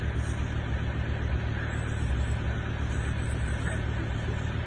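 A steady low hum, like an engine idling.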